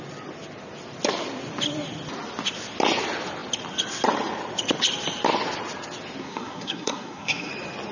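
Tennis rally on a hard court: sharp pops of racket strings hitting the ball and the ball bouncing, roughly every second or so, the loudest about three seconds in, with a few short high squeaks between the shots.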